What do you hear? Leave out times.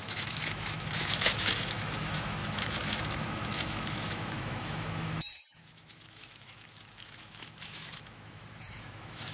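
Plastic bag crinkling as small metal brake-caliper hardware (bolts and clips) is sorted through inside it.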